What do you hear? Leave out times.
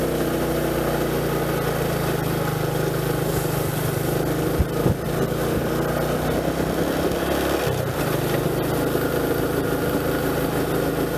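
Motorcycle engine running under way, its pitch rising and falling with the throttle, with a few sharp knocks along the ride.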